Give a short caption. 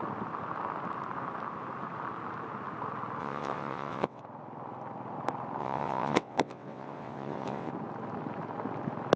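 Steady rush of rain and wind on a phone microphone while riding through a downpour.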